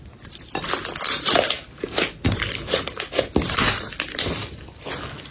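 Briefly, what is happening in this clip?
Hands squishing and stretching glossy slime loaded with glitter, sequins and beads, making rapid sticky clicks and crackles.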